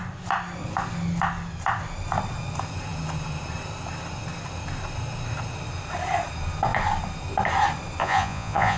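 Kitchen knife chopping spring onions on a wooden cutting board: sharp knocks about two a second that stop about two seconds in, then a few softer knocks near the end.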